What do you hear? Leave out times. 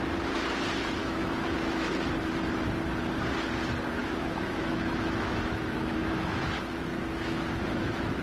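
A motorboat engine runs with a steady drone, under a rushing haze of wind on the microphone and water along the hull.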